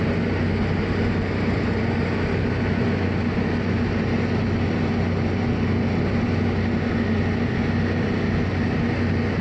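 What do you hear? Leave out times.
River ferry's engine running steadily during the crossing: a constant low drone with a hum and a broad hiss over it.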